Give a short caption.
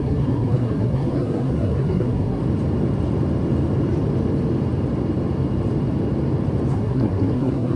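Steady cabin drone of a Boeing 737-700 in flight, heard from a window seat over the wing. The CFM56-7B turbofans and the airflow make a low, even rumble with a faint steady hum and no change in pitch.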